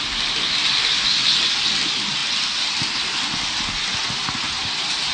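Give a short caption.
Model trains running on the layout.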